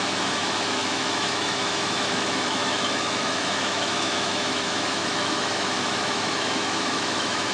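Steady whirring hum of running workshop machinery, even and unbroken, with a faint steady tone in it.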